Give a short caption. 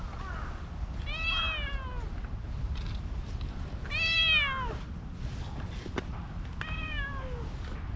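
A cat meowing again and again, about ten short calls spread out, each sliding down in pitch.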